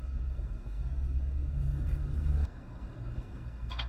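Low, steady rumble of an idling vehicle engine, which drops off sharply about two-thirds of the way through; a short metallic clink near the end.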